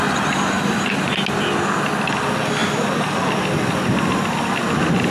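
Steady outdoor background noise, distant road traffic with some wind on the microphone, broken by a couple of sharp clicks about a second in.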